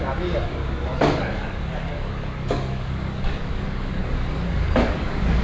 Ln., Guangming St., Yuanlin City - Walking in a small alley
Walking in a small alley